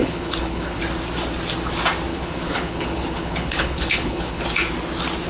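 Breaded fish sticks being chewed: faint, irregular crunches and mouth clicks, about two a second, over a low steady hum.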